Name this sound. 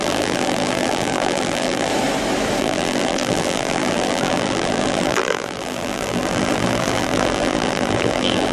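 steady noise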